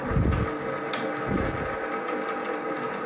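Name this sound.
drill press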